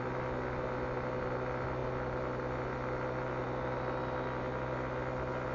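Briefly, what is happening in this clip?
Motor scooter engine running steadily at cruising speed, a constant hum with low wind and road rumble.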